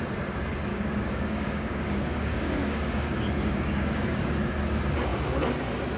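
Steady low motor drone with a constant hum and a noisy wash over it, even throughout.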